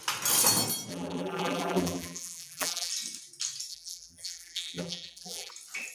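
A rushing, hissing noise for the first two and a half seconds, then light clinks and taps of a steel spoon against a steel bowl and pan as green chillies are scooped into the pan for frying.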